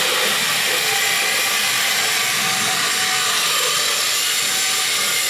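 DUALSAW CS 450 circular saw, its two counter-rotating tungsten carbide blades cutting through a threaded solid steel rebar rod: a steady, high grinding whine that runs on without a break.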